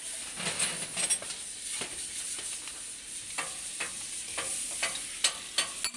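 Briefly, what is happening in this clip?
Irregular sharp clicks and knocks, metal on metal, over a steady hiss, from work on a boom truck's hydraulic cylinder mounting.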